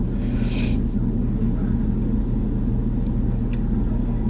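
Steady low room hum and rumble, with one short breathy hiss a little under a second in.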